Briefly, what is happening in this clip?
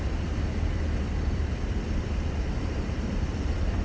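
Cessna 152's four-cylinder Lycoming engine and propeller droning steadily, heard from inside the cabin while the plane is on final approach to land.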